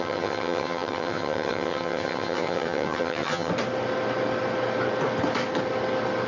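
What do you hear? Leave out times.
Steady hum of a household appliance.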